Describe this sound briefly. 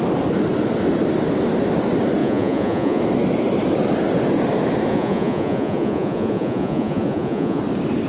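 Ocean surf breaking on a sandy beach: a steady, even rush of waves with no let-up.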